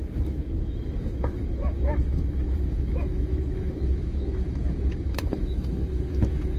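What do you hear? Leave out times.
Maruti Suzuki WagonR being driven, heard from inside the cabin: a steady low rumble of engine and road noise.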